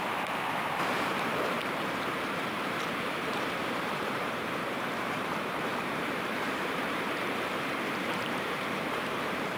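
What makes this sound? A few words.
water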